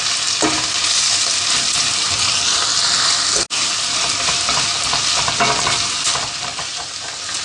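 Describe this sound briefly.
Chopped onions and peppers with tomato and pepper paste sizzling in a stainless steel pot while a wooden spoon stirs them, with scattered scrapes and knocks of the spoon against the pot. The pastes are being fried until they smell fragrant.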